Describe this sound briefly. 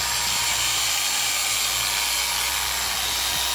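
Corded electric car polisher with a foam finishing pad running steadily at low speed, working a glaze into a car's painted door panel.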